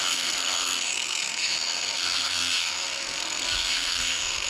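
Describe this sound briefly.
Angle grinder fitted with a sanding disc, spinning up and running steadily while sanding a small block of wood held in the hand to flatten its warped face.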